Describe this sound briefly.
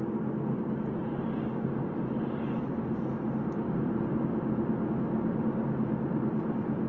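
Steady road and engine noise inside a moving car's cabin: an even drone of tyres and engine that holds the same level throughout.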